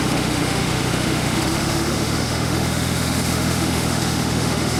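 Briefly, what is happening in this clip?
An old Allis-Chalmers tractor's gasoline engine running steadily just after a cold start on choke, having sat unused for two to three weeks.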